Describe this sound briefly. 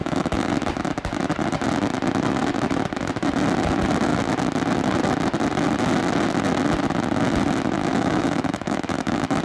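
Italian daylight fireworks show firing a rapid, unbroken barrage of shells, the launches and bursts following so closely that they merge into one loud continuous noise with crackle running through it.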